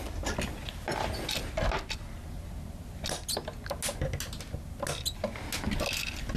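Wire cutters snipping a short piece of copper wire, with irregular light metallic clicks and clinks, about eight in all, as the wires are handled at a steel switch box.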